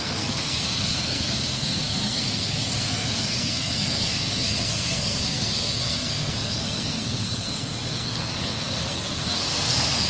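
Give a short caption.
Small RC quadcopter's electric motors and propellers whining in flight.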